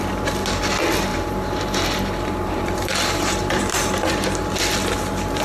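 Instant-noodle cups handled by hand while their plastic wrapping is picked at for opening: scattered crinkles and sharp clicks, the loudest about half a second in and again between two and a half and four seconds in.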